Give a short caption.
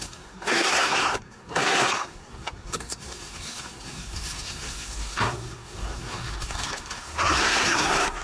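Four short bursts of scraping and rustling from hand garden clean-up work in plant debris.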